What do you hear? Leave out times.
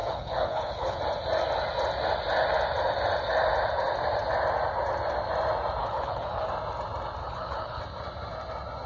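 HO scale model passenger train clattering along the track, its wheels rattling over the rails.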